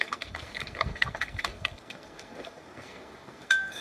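Metal spoon stirring a wet, frothy batter in a glass bowl, clicking and scraping against the glass several times a second for about two seconds. Near the end comes one sharp ringing clink, the loudest sound.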